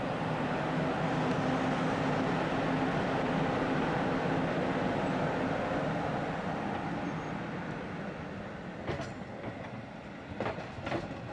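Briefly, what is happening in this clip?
Matterhorn-Gotthard-Bahn metre-gauge electric train pulling away.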